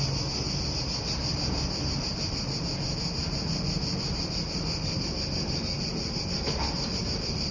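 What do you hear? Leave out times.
A steady, continuous high-pitched insect chorus, unbroken throughout.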